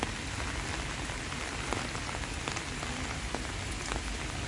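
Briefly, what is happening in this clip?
Steady rain falling and pattering on surfaces, with many single drop hits, over a low rumble.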